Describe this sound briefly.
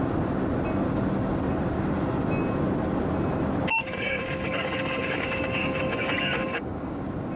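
Steady road and running noise heard from inside a moving car pacing a freight train led by an EMD SD40-2 diesel locomotive.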